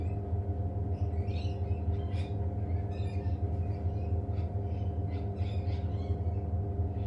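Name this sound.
birds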